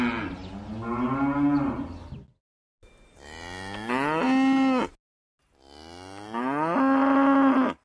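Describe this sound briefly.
Holstein cattle mooing, several long moos.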